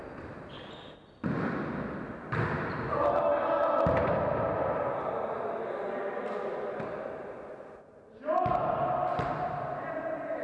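A volleyball being struck and thudding on a wooden sports-hall floor, with three sharp hits about a second and a half, two, and eight seconds in. Players' voices ring on between the hits in the echoing hall.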